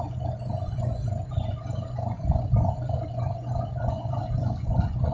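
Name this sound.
washing machine motor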